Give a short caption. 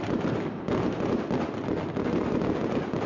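Fireworks display going off: a few separate bangs first.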